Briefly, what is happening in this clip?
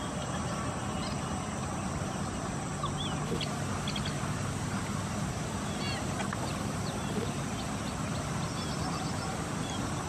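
Outdoor bird calls.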